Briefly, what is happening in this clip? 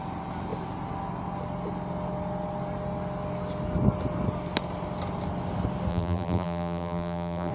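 Truck-mounted crane's diesel engine running steadily under load while it swings a suspended boat, with a faint whine over the drone. A few short knocks.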